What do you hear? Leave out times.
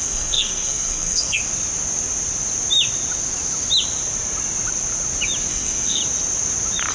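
Wild birds calling: scattered short, sharp chirps that drop quickly in pitch, some in quick pairs, over a steady high-pitched whine.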